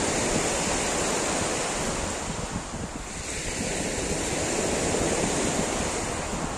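Waves breaking and washing up a pebble shore, in two surges with a lull about halfway through, with wind buffeting the microphone.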